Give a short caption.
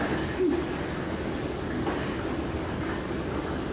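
Low room noise with faint, scattered mouth and handling sounds from biting and working an Oreo cookie.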